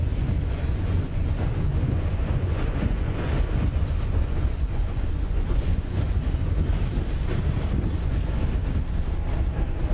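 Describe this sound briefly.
New York City Subway D train running, heard from inside the car.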